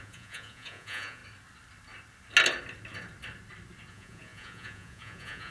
contact microphones on the fence that is in the forest
28 February, 14:55